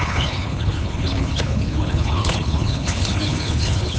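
Small birds chirping in short repeated notes over a low steady outdoor rumble, with a couple of sharp clicks near the middle.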